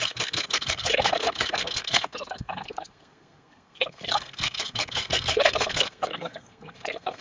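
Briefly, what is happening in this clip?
Flooded pit bike engine being kicked over repeatedly with the fuel off to clear it. The cranking comes as rapid mechanical clatter in three spells.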